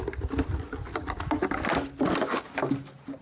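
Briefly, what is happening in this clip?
A Jack Russell terrier puppy biting and shoving an empty plastic water bottle.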